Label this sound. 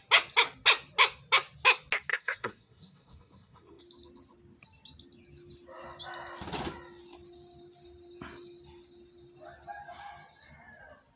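chukar partridge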